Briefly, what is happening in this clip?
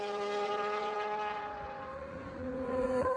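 Kawasaki ZX-6R's inline-four with an Arrow Pro Titan slip-on exhaust, running hard at a steady high note as the bike passes at speed.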